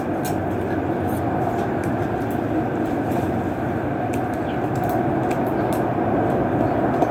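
Steady outdoor background rumble, with faint, scattered light ticks.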